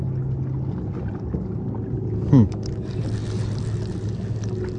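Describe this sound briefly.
Steady low hum of a bow-mounted trolling motor holding the boat in place.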